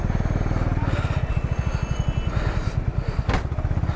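Motorcycle engine running at low speed, a rapid, even pulsing as the bike rolls slowly over a rough gravel road, with a short knock about three and a half seconds in.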